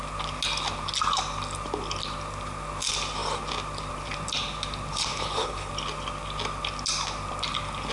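Close-miked chewing of juicy pineapple chunks: irregular wet clicks and small crunches from the mouth, a cluster of louder ones about a second in.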